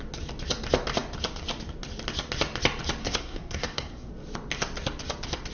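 A deck of reading cards being shuffled by hand: a run of quick, irregular card clicks, with a brief lull a little after three and a half seconds in.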